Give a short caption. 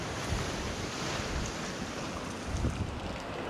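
Ocean surf washing against rocks, with wind buffeting the microphone.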